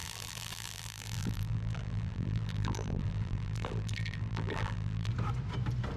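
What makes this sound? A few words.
power tool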